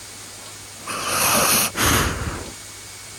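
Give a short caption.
Large dog breathing slowly and deeply in its sleep, close up.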